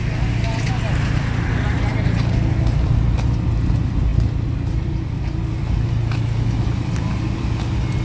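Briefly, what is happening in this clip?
A vehicle engine idling with a steady low hum.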